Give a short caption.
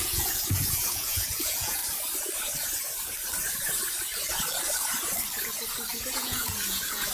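Steady hissing background noise.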